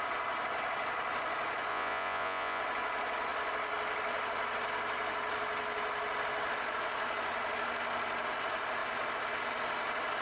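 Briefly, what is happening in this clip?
Tractor engine running steadily while its front loader lifts.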